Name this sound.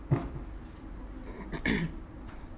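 cough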